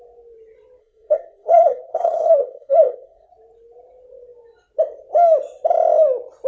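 Female spotted dove (tekukur) cooing, a call used as a lure to set silent males calling. It gives two phrases of four short arching coos, the third coo in each longer, the second phrase starting about five seconds in.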